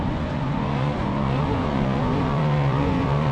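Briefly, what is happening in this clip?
A 1000-plus-horsepower all-wheel-drive Trophy Truck's engine at race pace, heard from inside the cab, its pitch rising and falling continually as the throttle is worked. Under it runs a steady rumble from the tyres and chassis over rough desert ground.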